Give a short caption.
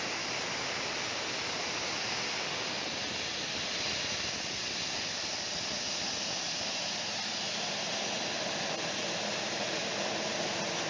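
Dry coffee huller running with a steady rushing machine noise as hulled coffee beans pour from its chute into a plastic basket.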